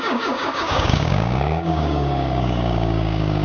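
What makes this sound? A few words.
car engine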